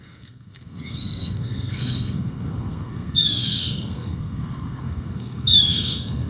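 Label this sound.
bird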